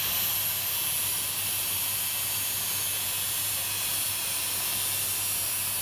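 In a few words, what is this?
angle grinder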